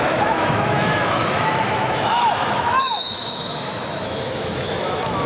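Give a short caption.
Basketball game sounds in a large hardwood-floored gym: many overlapping voices of players and spectators, with a basketball being dribbled on the court.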